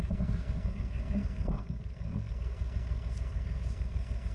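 Wind buffeting the camera microphone: a steady, uneven low rumble. About one and a half seconds in there is a sharp knock from the camera being handled, with a few smaller bumps just before it.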